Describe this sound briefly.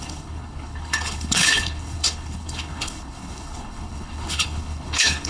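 Folding workbench parts being handled and fitted: scattered light metallic clinks and clicks.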